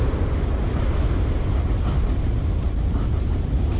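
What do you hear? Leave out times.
Steady low rumble of wind buffeting the microphone, mixed with the wash of surf breaking on the beach.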